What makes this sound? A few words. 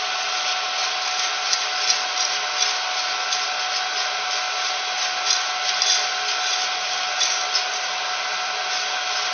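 coffee roaster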